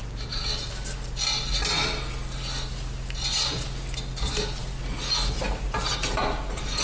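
Rusty, heat-loosened threads of a 1944 Coleman 220BX lantern's burner assembly grating and scraping in short strokes as it is unscrewed by hand from the fount, still tight. A sharp metal click comes about two seconds in.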